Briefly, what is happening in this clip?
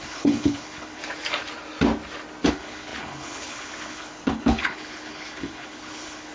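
A handful of sharp knocks, some in quick pairs, as a mixing bowl, spatula and silicone soap mould are put down and handled on a table after the batter is poured.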